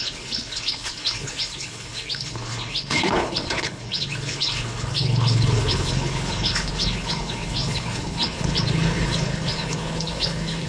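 A small bird chirping over and over, a few short high chirps a second. About three seconds in there is a brief loud clatter, and a low hum swells and fades behind the chirps.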